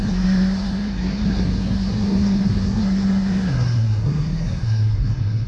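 Snowmobile engine running under way at steady high revs, then easing off about three and a half seconds in to lower, unsteady revs before picking up again near the end.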